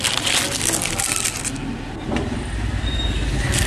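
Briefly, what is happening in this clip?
Crackling and clicking of a photo album's plastic sleeves as its pages are handled and turned.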